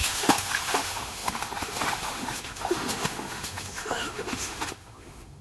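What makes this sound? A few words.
dog splashing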